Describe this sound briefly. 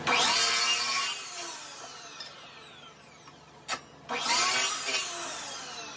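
Electric mitre saw: the motor runs with a steady hum.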